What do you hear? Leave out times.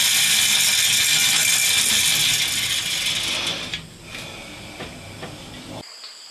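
Timed game feeder going off: its motor-driven spinner whirs and rattles as it flings corn out from under the galvanized hopper.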